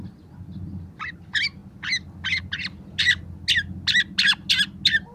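Young long-tailed shrike singing. About a second in it starts a run of sharp repeated notes, roughly two a second, which quicken into a fast dense chatter near the end. A low steady rumble sits underneath.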